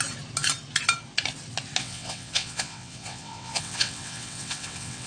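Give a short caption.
Chopped ginger and garlic sizzling in hot coconut oil in a clay pot (mann chatti). A metal spoon stirs them, clicking and scraping against the pot many times.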